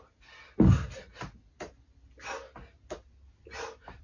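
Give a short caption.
A man panting hard in short, quick breaths during dumbbell burpees.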